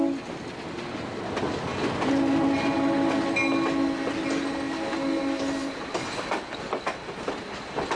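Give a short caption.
Alco RS11 diesel locomotive's multi-note air horn sounding a short blast.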